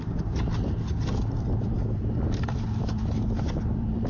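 Strong wind buffeting the microphone in a heavy low rumble, over a steady low hum, with scattered sharp clicks and scrapes of close handling.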